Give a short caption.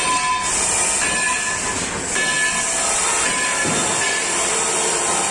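Paper dona (bowl) making machine running, its press die repeatedly coming down to punch and form silver-laminated paper bowls with a steady mechanical clatter.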